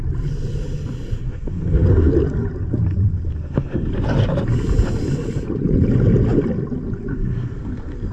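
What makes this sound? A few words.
scuba regulator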